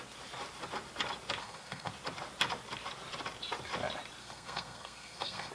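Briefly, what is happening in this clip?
Socket ratchet with a 10 mm socket clicking fast as it loosens a taillight's bolts. It comes in three runs.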